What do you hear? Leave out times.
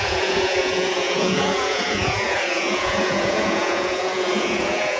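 White camera quadcopter drone flying low overhead, its propellers giving a steady buzzing whine.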